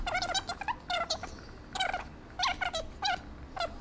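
Dry-erase marker squeaking on a whiteboard as numbers and words are written: a quick run of short, high squeaks, one with each stroke, some sliding in pitch.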